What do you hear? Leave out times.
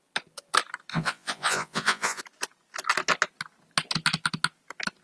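Typing on a computer keyboard: quick irregular runs of faint key clicks with short pauses between them.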